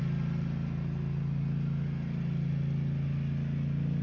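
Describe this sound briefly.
Riding lawn tractor's small engine running steadily.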